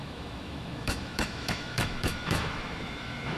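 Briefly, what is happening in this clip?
Steel hammer striking a wood chisel as it chops out the throat mortise of a wooden hand-plane body. The blows are sharp and irregular.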